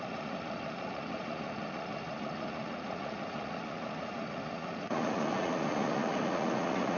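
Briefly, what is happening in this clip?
Class 43 HST trains running into a station, their diesel power cars humming steadily as they approach, heard in a few spliced clips.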